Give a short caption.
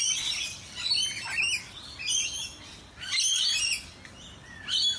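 A flock of rainbow lorikeets chattering.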